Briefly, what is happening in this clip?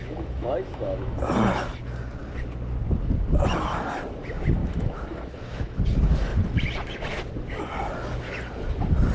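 Steady low drone from a deep-sea party boat's machinery, with gusts of wind on the microphone and scattered bursts of voices.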